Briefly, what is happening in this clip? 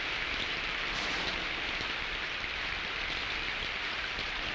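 Heavy rain pouring steadily.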